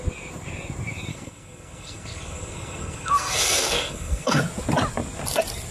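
A short cough about halfway through, then a few sharp knocks as a melted plastic jar is set down on a plastic stool, with faint bird chirps.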